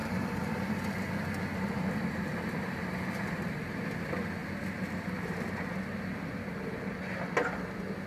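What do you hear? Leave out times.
Hako Sweepmaster B 1200 RH ride-on vacuum sweeper running at work, a steady mechanical hum that fades as the machine drives away over brick paving.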